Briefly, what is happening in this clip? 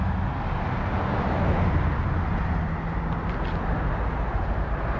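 Steady outdoor traffic noise from passing road vehicles.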